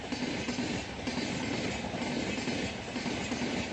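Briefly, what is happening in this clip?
Indian Railways LHB passenger coaches rolling past close by: a loud, steady rumble of steel wheels on rail with a rhythmic clickety-clack from the wheels and bogies.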